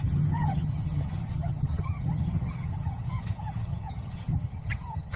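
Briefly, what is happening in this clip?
Norwegian Buhund puppies, about five weeks old, making short high whimpers and squeaky yips.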